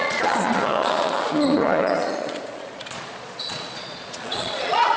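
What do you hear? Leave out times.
Indoor basketball game in a large echoing gym: voices of players and spectators shouting and calling over one another throughout, with the ball bouncing on the court.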